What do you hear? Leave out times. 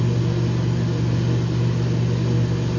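Steady, unchanging hum of an electric fan motor running.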